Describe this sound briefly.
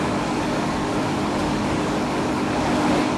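FG Wilson 200 kVA diesel generator set, driven by a Scania engine, running at steady speed with its enclosure doors open: a constant hum over loud engine noise.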